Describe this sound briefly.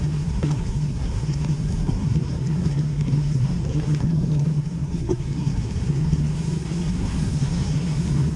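Mountain bike rolling fast downhill on a wet gravel and snow track: a steady low rumble of wind and tyre noise on the action camera's microphone.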